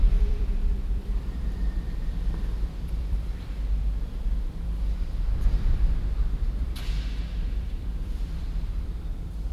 St.-Nikolai-Kirche, Alter Markt, Kiel, Deutschland - Quiet inside St. Nikolai church, Kiel, Germany
Binaural recording, Zoom F4 recorder with OKM II Klassik microphone and A3-XLR adapter.
2 October 2017